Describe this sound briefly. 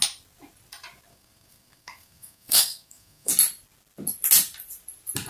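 Plastic LEGO bricks being handled and pressed together: irregular small clicks and snaps, with a few sharper ones.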